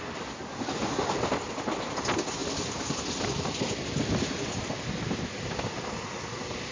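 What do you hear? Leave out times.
Express train running at speed, heard from inside a coach at an open door or window: a steady rumble and clatter of the wheels on the rails.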